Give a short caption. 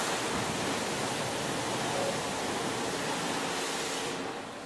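Aquarama Stargate rollover car wash running: a loud hiss of water spray over a steady hum.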